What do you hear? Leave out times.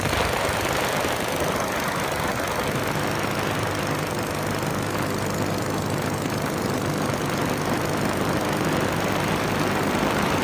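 Small two-stroke engine of a Weedhopper ultralight running steadily in flight, heard from on board with heavy wind rushing over the microphone.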